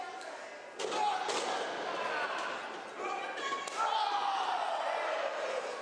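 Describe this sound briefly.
Wrestlers' bodies slamming and thudding onto the ring canvas, several sharp impacts scattered through, over shouting voices from the crowd in a large hall.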